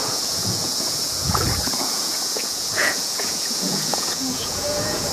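Steady, high-pitched insect chorus droning without a break, with a few faint knocks.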